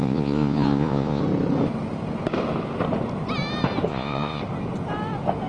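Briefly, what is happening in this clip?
Outdoor background voices.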